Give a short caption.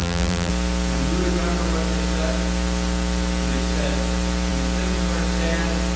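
Steady electrical mains hum from the sound system, with a faint, distant voice barely audible underneath it now and then.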